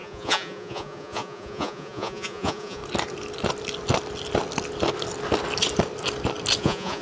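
Close crunchy chewing of a piece of dasima (kelp) on a clip-on microphone: many sharp, irregular crunches, a few a second, that grow louder toward the end.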